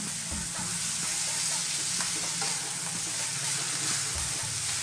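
Chopped vegetables (carrot, onion, sweetcorn and spinach) sizzling in a hot non-stick frying pan while a wooden spatula stirs them, with light scrapes and taps of the spatula in the pan. A faint steady low hum runs underneath.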